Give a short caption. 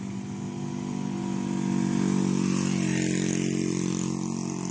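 Road traffic: motor vehicle engines passing close by.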